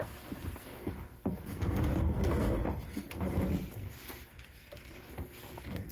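Handling noise: a low rumble with a few soft knocks, one sharper knock about one and a half seconds in, as fabric and things are moved about and the patch is set under the sewing machine's presser foot.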